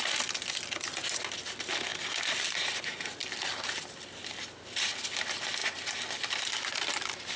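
Printable sticker paper being peeled off its glossy release liner (backing paper) by hand: crackly paper rustling and tearing as the sticky layer comes away in strips, with a short lull about halfway through.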